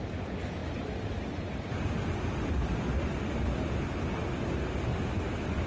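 Steady rush of a fast mountain river over rocks, getting louder about one and a half seconds in, with a low uneven rumble underneath.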